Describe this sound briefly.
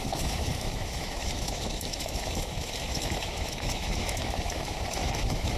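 Mountain bike descending a rough, rocky dirt trail, heard from a camera riding along: steady low rumble of wind buffeting the microphone and tyres running over gravel and stones, with constant small rattles and clicks from the bike bouncing over bumps.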